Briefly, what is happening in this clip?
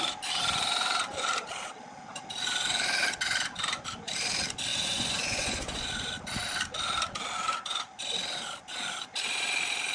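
Turning tool cutting into a pale wood blank spinning on a wood lathe.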